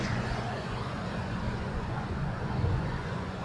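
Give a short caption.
Wind rumbling and buffeting on the microphone.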